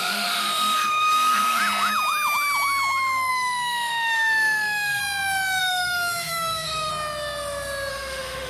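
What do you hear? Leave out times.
Fire engine sirens wailing up and down, several at once, over a steady low air horn blast, all loud.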